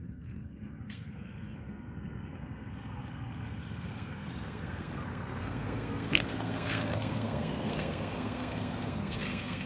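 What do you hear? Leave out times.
Dry fallen leaves crackling and rustling in short bursts of clicks as a hand pushes them aside on soil.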